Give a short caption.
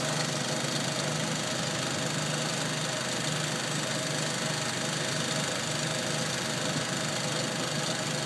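Kenworth logging truck's diesel engine running steadily.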